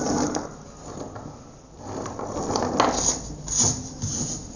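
Irregular rustling and light rattling handling noise in short bursts, one at the start and several more, closer together, in the second half.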